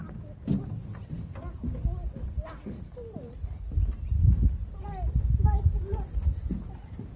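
Small wheels and footsteps knocking and rumbling over the boards of a wooden footbridge deck, a rough clip-clop rhythm, with a small child's high voice breaking in now and then.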